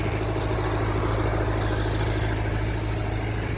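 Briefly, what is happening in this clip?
An engine running steadily.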